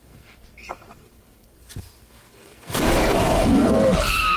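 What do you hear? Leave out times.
Film soundtrack.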